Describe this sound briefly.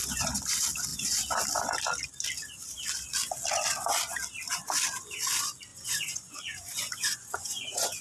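Scratchy, irregular rubbing and scraping as slimy catfish are scrubbed with ash inside a folded leaf against gritty ground, to strip off their slime.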